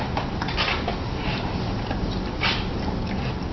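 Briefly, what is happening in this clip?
A sleeping mini pig making faint, irregular soft snuffles and small mouth clicks.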